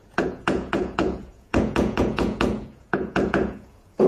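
A hammer tapping a glued-on piece of a mahogany sleigh-bed end, seating it onto the joint: quick sharp taps in runs of four to six with short pauses, the last run the loudest.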